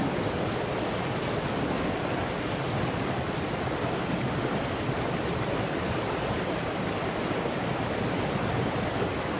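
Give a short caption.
Shallow rocky stream rushing over stones, a steady, unbroken water noise.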